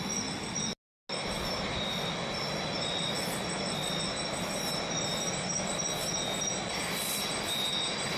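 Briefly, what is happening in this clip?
Night chorus of tropical forest insects, many trilling at once in steady high-pitched tones, some in fast pulsing trains, over an even background hiss.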